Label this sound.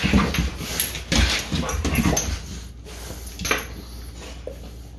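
dog claws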